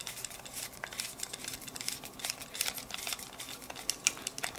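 Small screwdriver turning a screw into the plastic chassis of a Plarail toy train to fasten its shell, with faint, irregular clicks and ticks of metal on plastic.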